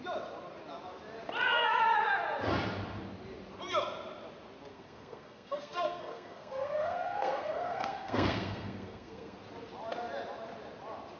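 Taekwondo sparring: the fighters shout, and kicks land on body protectors with two heavy thuds, about two and a half and eight and a half seconds in, plus a few sharper smacks between them.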